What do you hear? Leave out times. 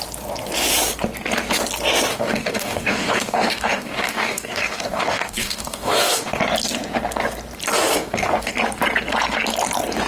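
Close-miked eating sounds of spicy tteokbokki with melted cheese.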